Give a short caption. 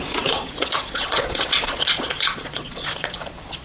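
Close-miked chewing of sauce-soaked king crab meat: wet mouth smacks and clicks, scattered irregularly.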